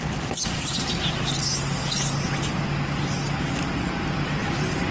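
Long-tailed macaques giving short, high squeaks, the sharpest and loudest about half a second in, over a steady low hum of distant traffic.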